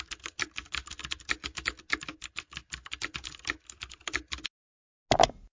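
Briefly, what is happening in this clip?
Rapid typing on a computer keyboard.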